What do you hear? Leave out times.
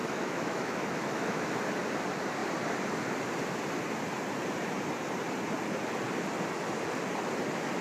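River rapids.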